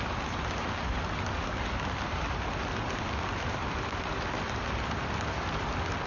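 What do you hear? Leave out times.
Steady rain falling onto standing water: a continuous even hiss, dotted with many small ticks of individual drops hitting the surface.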